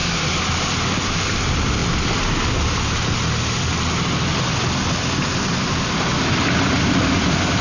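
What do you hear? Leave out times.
Steady rush and hiss of water, with an uneven low rumble underneath.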